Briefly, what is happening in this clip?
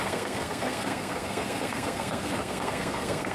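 Small horse-treadmill-powered grain separator running as sheaves are fed through it: a steady, dense mechanical clatter and rattle.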